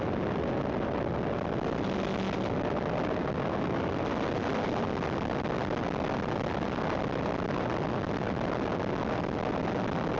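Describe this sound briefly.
Wind rushing over a handlebar-mounted camera's microphone on a moving Suzuki GSX750F Katana, loud and steady, with the bike's inline-four engine running underneath. The engine's pitch rises slowly a few times.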